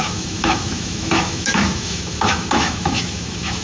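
A spatula stirring and scraping through diced green chile, onion and garlic in a nonstick frying pan, about six separate strokes, over a steady gentle sizzle of the vegetables softening in olive oil.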